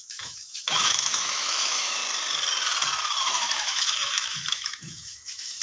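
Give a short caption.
Electric demolition hammer breaking hard adobe rock. A few scattered knocks come first.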